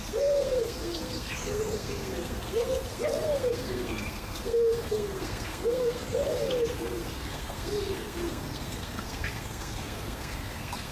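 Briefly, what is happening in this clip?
A pigeon cooing.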